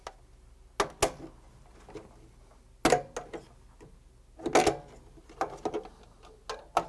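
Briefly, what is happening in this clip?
Metal putty knives prying along the plastic choke cover of an LG microwave door, its locking tabs clicking and snapping as they are released.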